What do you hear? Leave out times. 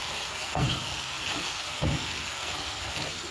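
Ground beef patties, frozen before cooking, sizzling steadily in a metal frying pan. Scattered clicks and scrapes of a spatula against the pan as the softened meat is broken apart.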